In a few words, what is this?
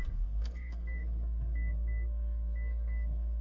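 car engine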